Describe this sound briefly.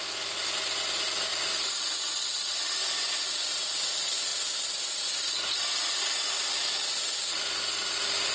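Belt grinder driven by a bench-grinder motor, running while steel is ground on its abrasive belt: a steady motor hum under a loud, hissing grind.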